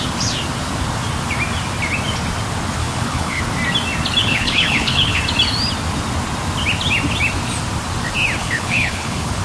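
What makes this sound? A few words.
bird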